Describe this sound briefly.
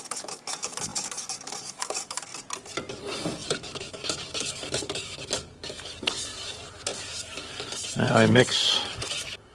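A metal paint can being opened, with a few clicks and taps.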